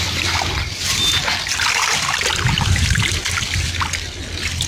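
Water trickling, sloshing and splashing in a triangular bamboo-framed push net as a hand searches through the shallow, duckweed-choked water inside it, with scattered small splashes and one sharp click about three and a half seconds in.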